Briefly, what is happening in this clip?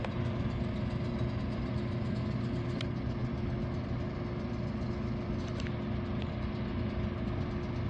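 Diesel-electric locomotives idling, a steady low engine drone with an unchanging hum.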